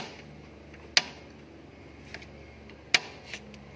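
Steel hammer striking the end of a screwdriver wedged against a reach truck's differential housing, driving it in to open the casing. Three sharp metallic blows at about a second apart and near the three-second mark, with lighter taps between.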